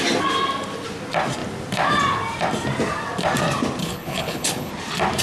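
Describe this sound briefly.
Kitchen knife chopping fresh coriander and red chillies on a bamboo cutting board.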